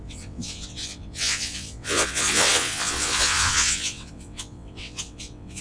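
Plastic bubble mailer being opened and handled: crinkling and crunching, with short rustles at first and the loudest, denser crinkle lasting about two seconds in the middle, then a few light clicks and crinkles as the contents are pulled out.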